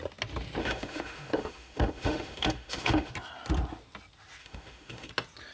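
Irregular clicks, knocks and scrapes of an electric fence charger's plastic case and solar panel being handled and shifted on a workbench, a little quieter for a second or so past the middle.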